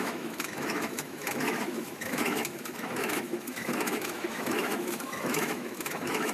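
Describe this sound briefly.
Automatic play dough extruding and packing machine running steadily, its mechanism clicking in a rapid, even rhythm.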